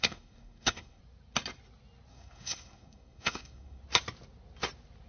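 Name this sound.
chopping tool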